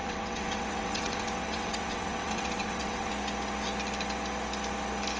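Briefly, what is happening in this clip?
The engine of the catenary work machine running steadily with a constant hum. Scattered light metallic clicks and taps come from the overhead-line fittings being worked by hand.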